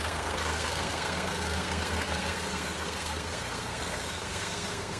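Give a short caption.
Truck engine idling steadily, a continuous low hum under a dense hiss.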